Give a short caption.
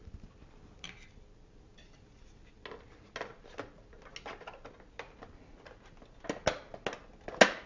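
Front drive-bay cover being fitted back onto a Corsair Carbide 300R PC case: scattered clicks, light knocks and rattles as it is pressed into place.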